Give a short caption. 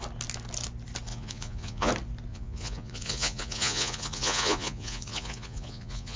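Plastic shrink-wrap being torn and crinkled off a boxed set of trading cards, with scattered rustles and clicks as the box is handled and opened.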